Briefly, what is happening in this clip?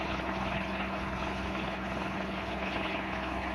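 A boat's engine running steadily under way.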